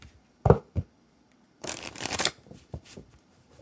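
A deck of cards being shuffled: a brief rustle of about half a second, with a few light taps around it.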